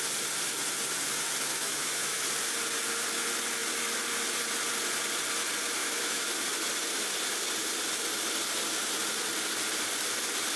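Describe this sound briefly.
Multi-blade granite block cutter running, its large segmented circular saw blades cutting through a granite block: a steady grinding hiss over a steady machine hum.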